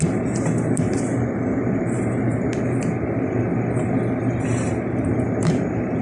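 Steady low background hum with a few faint light clicks, the last a little sharper near the end.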